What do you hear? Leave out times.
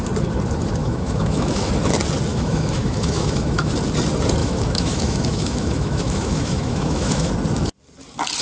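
Dry esparto grass strands rustling and crackling as they are pulled and plaited into a braid, in several short bursts.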